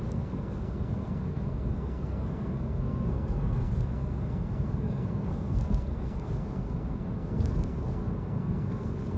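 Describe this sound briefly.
Steady low rumble of a car driving through city streets, road and engine noise heard from inside the cabin.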